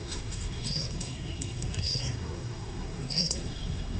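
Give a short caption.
Budgerigar chicks in the nest box peeping faintly.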